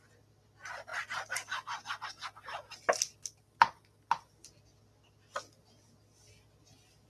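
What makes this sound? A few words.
glue bottle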